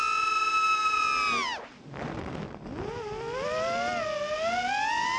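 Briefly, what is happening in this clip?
Quadcopter's Emax 2205 brushless motors and 5-inch props whining at high throttle.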